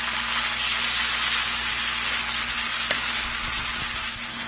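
Sliced squash and mushrooms sizzling in a hot frying pan as they are stirred, a steady hiss, with a light click about three seconds in.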